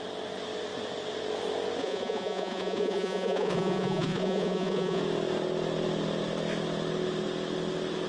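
Steady engine hum that swells and deepens about three and a half seconds in, with one sharp click near the end.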